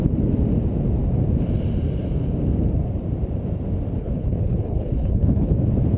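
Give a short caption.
Airflow from a paraglider in flight buffeting the camera's microphone: a steady, loud, low rumble of wind noise.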